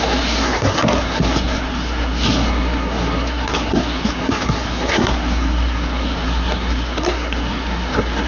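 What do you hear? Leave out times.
Hands handling a cardboard shipping box and a boxed mouse package: scattered taps, knocks and short rustles of cardboard and packaging over a faint steady low hum.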